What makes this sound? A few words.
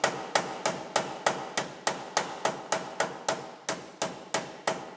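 hammer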